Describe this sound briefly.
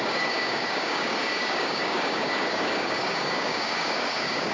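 Boeing 757's jet engines at taxi power.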